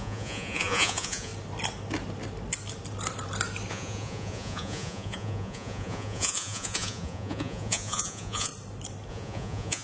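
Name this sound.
crab shell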